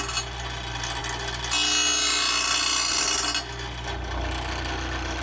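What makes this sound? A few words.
grinding wheel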